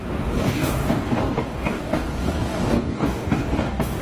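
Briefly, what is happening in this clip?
Hanshin 5000 series "Jet Car" electric train running past over points, its wheels clattering over the rail joints and crossings in a long run of sharp, irregular clicks.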